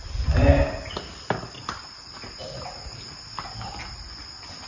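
Steady, high-pitched drone of insects in the surrounding forest. About half a second in there is a brief, louder, muffled sound, and a few faint clicks follow.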